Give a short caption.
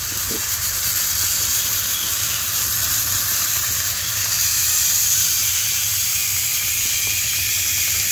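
Motorized Thomas & Friends toy trains running along plastic track, a steady high whirring hiss with a few low knocks.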